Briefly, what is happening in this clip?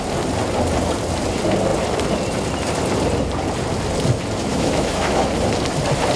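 Continuous rumbling roar of a Herrenknecht tunnel boring machine's nearly 14-metre cutterhead grinding through the last of the rock face, with broken rock crumbling and falling and the hiss of water hoses spraying the face.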